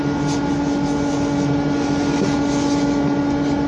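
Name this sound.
wooden boards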